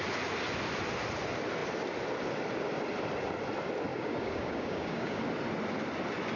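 Freight train's wagons rolling past close by: hopper, tank and box wagons going by with a steady noise of steel wheels running on the rails.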